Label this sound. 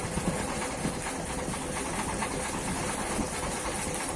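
boat engine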